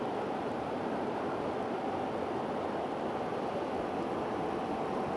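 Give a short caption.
Industrial flat-glass washing machine running: a loud, steady mechanical noise with a faint steady tone in it, as its rollers carry a glass sheet through.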